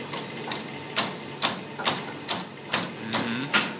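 Wire whisk beating cream cheese and eggs by hand in a stainless steel bowl, clinking against the bowl's side in a steady rhythm about two and a half times a second.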